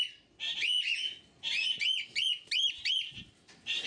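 Cockatiels calling over and over: loud whistled chirps that rise and fall, in irregular bursts with a quick run of four in a row around the middle.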